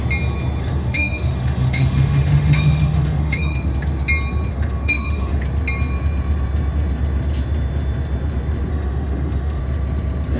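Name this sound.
diesel locomotive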